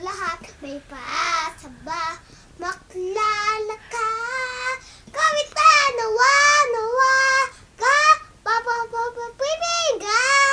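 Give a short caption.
A young boy singing alone, unaccompanied, in short phrases with held, wavering notes and brief pauses between them.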